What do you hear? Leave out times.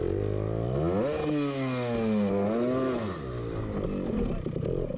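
Honda TRX250R's single-cylinder two-stroke engine revving up and dropping back over and over as it is ridden.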